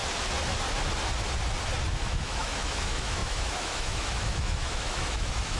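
Water pouring over a low concrete weir below a waterfall: a steady rush with a deep rumble underneath.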